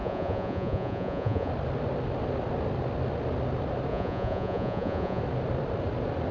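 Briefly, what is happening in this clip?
Steady in-flight cockpit drone of a Cessna 208B Grand Caravan's PT6A turboprop engine and propeller, low and even throughout, with a faint thin high whine over it.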